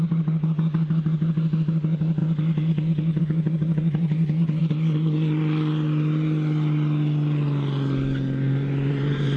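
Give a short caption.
Ford pulling tractor's diesel engine running hard as it drags a weight-transfer sled.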